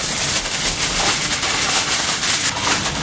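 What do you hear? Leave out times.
Kitchen sounds of metal pots and utensils.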